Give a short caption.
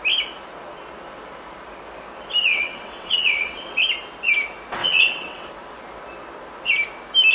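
A songbird calling: short, clear, slightly falling chirps in groups of three to five.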